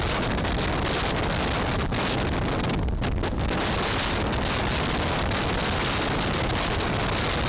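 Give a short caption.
Loud, steady rush of wind over the microphone of a camera on a moving motorcycle at road speed, with the bike's running and road noise blended in.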